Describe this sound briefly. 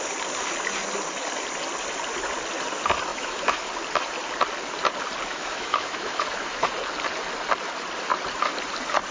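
River water running steadily, with scattered short clicks and taps throughout.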